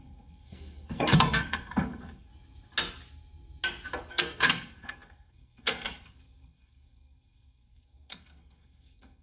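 Steel shock extender bracket and its bolts clinking and knocking against the rear axle's shock mount as they are fitted by hand: a cluster of sharp metal clinks about one and a half seconds in, several more between three and six seconds, then fainter ticks near the end.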